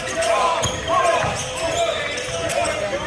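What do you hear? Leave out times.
A basketball being dribbled on a hardwood gym floor during a game, with sneakers squeaking and players calling out.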